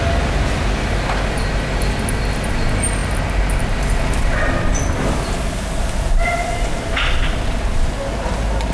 Pl. Ioniou Voulis, Napoleontos Zampeli, Corfu, Greece - Ioniou Voulis Square - Πλατεία Ιονίου Βουλής
Motorbikes and cars passing by. Then a slow moving bicycle. The square is surrounded by 3 streets, Napoleontos Zampeli, Ilia Politi and Moustoxidi street.